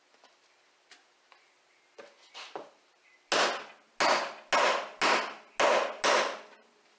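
A homemade pickleball paddle's handle end with its butt cap knocked down hard onto the workbench six times, about two knocks a second, seating the freshly glued cap. A few faint clicks and light handling come before the knocks.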